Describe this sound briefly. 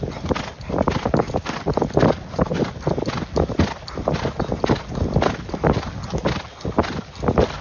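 Hoofbeats of a ridden horse on a heavy sand track, heard from the saddle: a steady, even run of footfalls.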